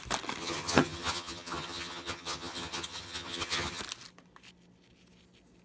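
Plastic wrapper and tray of an Oreo cookie package crinkling and crackling as a hand pulls cookies out, with one sharper crack about half a second in. It stops about four seconds in.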